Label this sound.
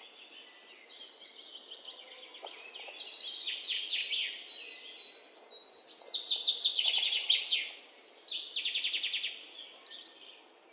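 bird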